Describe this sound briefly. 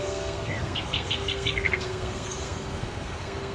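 Nestling birds begging with two quick runs of short, high chirps.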